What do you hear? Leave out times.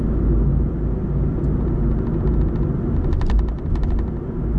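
Car pulling away from a standstill and driving on, heard from inside the car.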